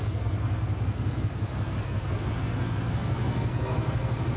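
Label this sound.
diesel locomotive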